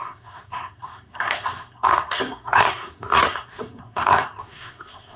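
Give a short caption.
Scissors cutting through thin cereal-box cardboard.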